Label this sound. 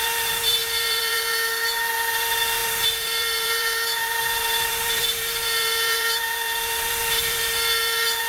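CNC router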